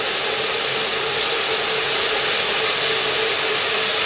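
A steady, even hiss with a faint low hum from a stovetop where a pot of mushrooms is stewing.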